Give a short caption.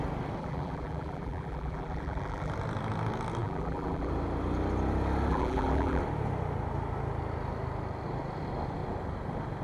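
Dual-sport motorcycle engine running in city traffic, heard from the bike itself.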